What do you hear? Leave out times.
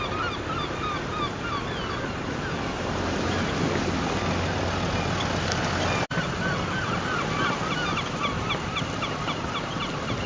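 A flock of gulls calling over and over in short, quick cries, over a haze of wind and water noise. A boat engine's low, steady hum comes and goes underneath.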